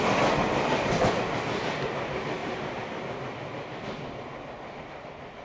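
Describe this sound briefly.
Tokyu Toyoko Line electric train passing through the station at speed without stopping.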